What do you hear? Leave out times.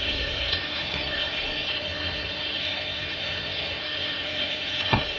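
Steady electrical mains hum.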